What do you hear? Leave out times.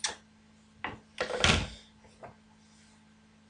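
Drawing instruments being handled on a drawing board.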